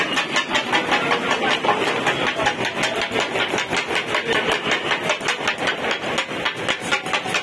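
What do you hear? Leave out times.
Two flat metal chopping blades striking a steel griddle in a fast, steady clatter, chopping kottu parotta.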